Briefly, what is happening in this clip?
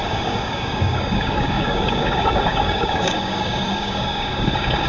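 Muffled underwater noise picked up through a GoPro HERO3 Black's waterproof housing.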